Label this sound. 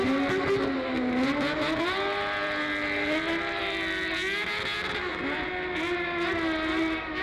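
racing engines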